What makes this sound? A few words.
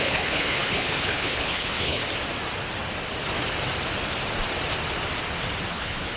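waterfall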